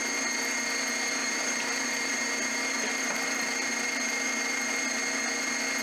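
KitchenAid stand mixer running steadily, a constant motor hum with a high whine, churning cream that has already broken into butter clumps and buttermilk.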